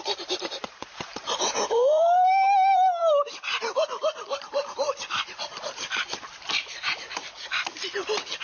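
A long, wavering vocal exclamation of wonder, rising and then falling in pitch, followed by a few short yelps. Around it run many sharp clicks and knocks.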